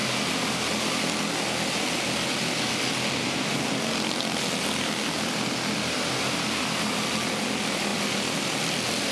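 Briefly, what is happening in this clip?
A pack of quarter midget race cars running flat out around an indoor track, their small single-cylinder engines blending into one steady, continuous buzzing drone that echoes in the large hall.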